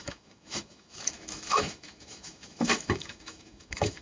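A fillet knife cutting a walleye free from its carcass on a wooden cutting board, with scattered short clicks, crunches and knocks. The loudest comes a little under two seconds in.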